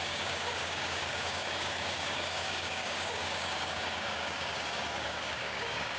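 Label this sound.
diesel locomotive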